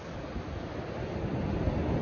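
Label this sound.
ocean waves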